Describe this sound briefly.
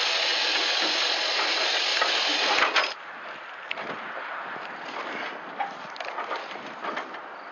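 Norwood HD36 portable bandsaw sawmill running, its engine-driven band blade sawing lengthwise through a pine log.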